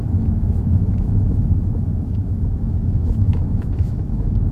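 Steady low rumble of a car driving, the road and engine noise heard from inside the cabin.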